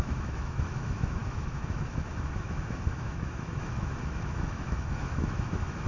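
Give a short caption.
Skoda Kodiaq driving at steady speed: a constant low rumble of tyres on the road and wind, with wind buffeting the microphone.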